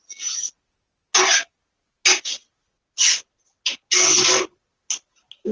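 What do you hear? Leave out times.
Metal spatula scraping across the steel top of a Blackstone flat-top griddle, working the oil over the surface in a dozen or so short, separate strokes.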